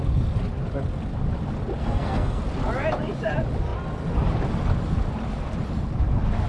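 Steady low rumble of a fishing boat's engine running, mixed with wind buffeting the microphone. Faint voices come in around the middle, and a couple of sharp clicks near the end.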